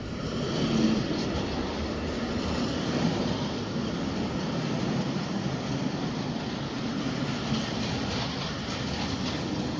Güterzug Bahnhof Sanssouci
The sound of Germanys economic veins. Freight train... freight train.